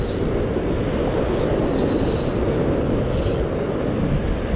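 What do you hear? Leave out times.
Surf washing over lava rocks with wind buffeting the microphone, a steady rushing noise.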